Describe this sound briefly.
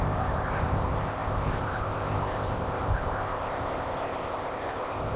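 Crows cawing faintly over a low rumble that slowly fades.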